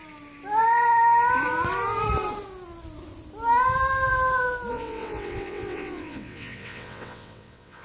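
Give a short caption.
Two cats yowling (caterwauling) at each other in long, wavering, drawn-out calls that sag in pitch as they end.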